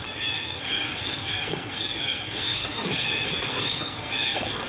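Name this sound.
forest ambience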